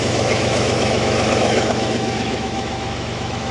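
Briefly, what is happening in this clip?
Freight train passing at track speed: the wheels of hopper cars and boxcars clattering over the rails.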